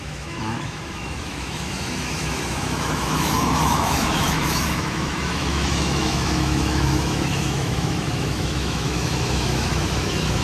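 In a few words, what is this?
vehicle engine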